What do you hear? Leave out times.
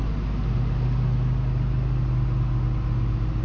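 Komatsu PC210LC-11 excavator's six-cylinder diesel engine idling steadily.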